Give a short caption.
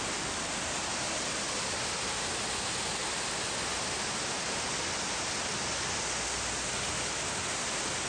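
Water pouring down a tiered artificial rock waterfall into a pool, a steady rushing noise.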